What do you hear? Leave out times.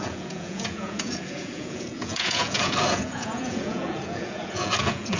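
Indistinct voices talking, with a few sharp clicks or clinks scattered through.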